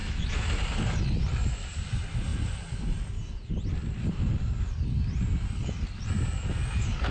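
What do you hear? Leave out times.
Brushless electric motor of a radio-controlled touring car whining, its pitch repeatedly rising and falling as the car accelerates and slows.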